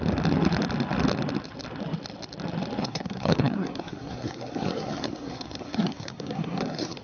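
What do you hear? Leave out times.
Wind buffeting the microphone of a bike-mounted camera, together with tyre and road noise from a road bicycle riding at about 20 mph. The noise surges and eases unevenly, and small rattles come through from the road surface.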